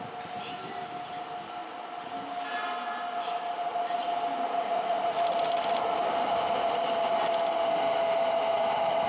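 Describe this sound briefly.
JR East E231 series 500 subseries electric commuter train, its traction equipment newly renewed, passing at speed.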